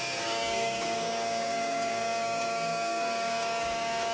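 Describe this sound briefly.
Haas VF2 CNC vertical mill cutting aluminium under flood coolant: a steady, high-pitched whine of several tones from the spindle and cutter, over the hiss of the coolant spray.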